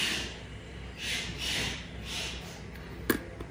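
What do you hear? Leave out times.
Wire-stripping pliers worked on a thin electrical wire: several faint soft swishes.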